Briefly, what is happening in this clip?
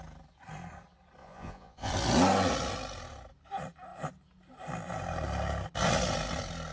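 A tiger snarls and growls over its meat.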